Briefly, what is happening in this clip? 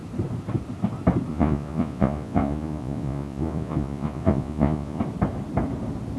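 Thameslink Class 700 electric multiple unit moving slowly past the platform end.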